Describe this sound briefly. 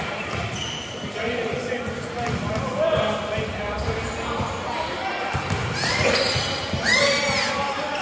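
A basketball game on a hardwood gym floor: the ball bouncing as it is dribbled.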